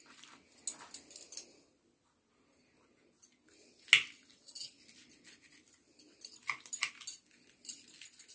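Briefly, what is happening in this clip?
Plastic spoon stirring oily, spice-coated chopped carrot, radish and green chillies in a glass bowl: irregular light clicks and scrapes against the glass as the pickle is mixed, with a few sharper knocks.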